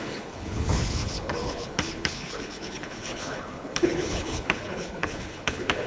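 Chalk writing on a blackboard: faint scratching, broken by a series of short, sharp taps as the chalk strikes the board.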